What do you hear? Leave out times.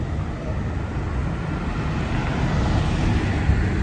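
Iveco Daily refrigerated box truck driving past close by on a cobblestone street, its engine and tyres rumbling.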